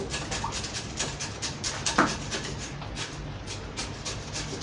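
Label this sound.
bonsai soil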